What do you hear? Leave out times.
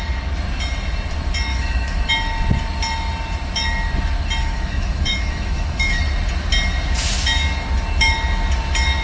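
Diesel locomotives of an approaching freight train, their engines rumbling louder as they near.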